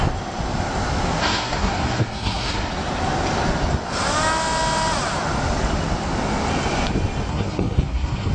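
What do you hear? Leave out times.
Small DC motor of a homemade RC boat spinning its propeller in the air, a steady whirring noise.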